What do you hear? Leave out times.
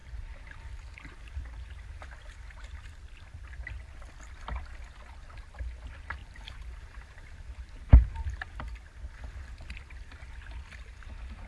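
Sea kayak pushing through choppy water: continuous low wind rumble and water rushing and splashing along the hull. Several sharp thumps as waves slap the bow.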